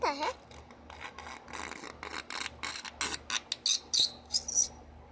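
Something being rubbed and scraped by hand against a hard tabletop in quick, short rasping strokes, several a second, loudest about four seconds in, with a short squeak at the very start. It is a deliberately cringe-making noise.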